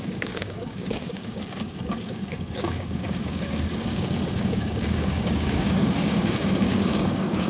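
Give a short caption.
7¼-inch gauge miniature train running along the track, its locomotive's motor running steadily as it moves off and away.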